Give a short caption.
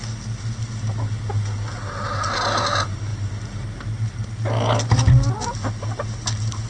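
Backyard chickens clucking as they peck at a hanging cabbage ball, with light pecking taps throughout.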